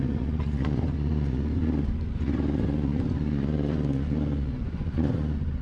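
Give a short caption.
Yamaha Ténéré adventure motorcycle engine running at low, fairly steady revs with small rises and falls of the throttle, riding slowly over a rocky trail. Scattered short clunks and clatter from the tyres and suspension hitting rocks are heard several times.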